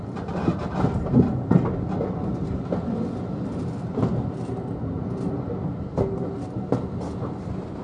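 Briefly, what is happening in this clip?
Railway carriage heard from inside while running: the wheels clatter over rail joints and pointwork, with scattered clanks and a few brief squeals. The rolling noise fades gradually as the train slows.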